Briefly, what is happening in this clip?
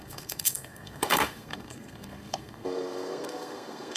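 Small metal crimp terminals clinking and jingling as they are handled, with a few sharper clicks and snaps from a hand crimping tool pressing them onto the wire ends.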